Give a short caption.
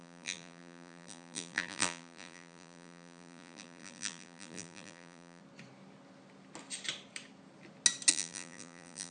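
Scattered metallic clicks, taps and clinks as a knife sharpener's stainless-steel blade clamp and a kitchen knife blade are handled and fitted together.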